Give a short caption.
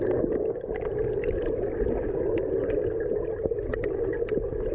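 Flowing river water heard through an underwater camera: a steady, muffled rush with occasional sharp knocks as river stones are shifted by hand.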